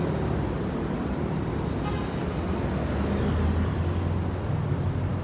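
City road traffic passing below: a steady rumble of car and scooter engines and tyres, with a short tick about halfway through.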